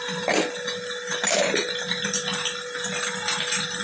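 Two light knocks of kitchen bowls and containers being handled, about a second apart, followed by faint scattered clicks over a steady low hum.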